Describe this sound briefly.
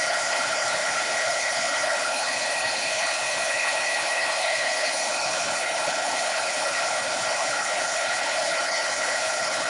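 Heat gun running steadily, a constant rush of air with a faint high whine, blowing on a receiver's HDMI board to preheat it toward about 300 degrees and reflow the solder under its BGA chip.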